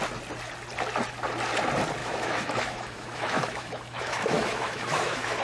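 Water splashing and sloshing in an above-ground pool as people swim through it, with short irregular splashes about once a second over the lapping of the water.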